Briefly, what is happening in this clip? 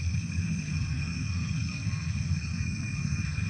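Steady chorus of night insects, crickets chirring in constant high tones without a break, over a low, uneven rumble.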